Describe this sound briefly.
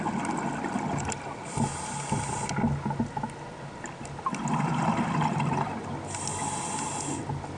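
Scuba diver breathing through an open-circuit regulator underwater.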